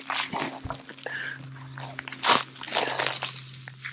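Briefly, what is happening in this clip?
Dry pine-needle litter crunching and rustling in irregular bursts.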